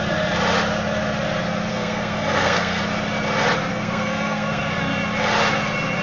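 A dark ambient drone soundtrack: a steady low hum with whooshing swells of noise every second or two, and a deep low rumble coming in near the end.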